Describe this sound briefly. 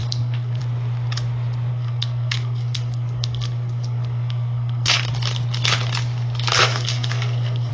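Foil Pokémon booster pack wrappers crinkling and tearing as packs are handled and opened.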